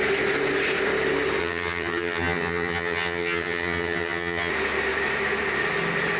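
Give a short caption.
Electric pedestal fan running close by with a steady hum and rush of air.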